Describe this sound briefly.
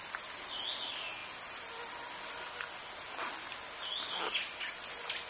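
A steady, high-pitched drone of insects, unbroken throughout.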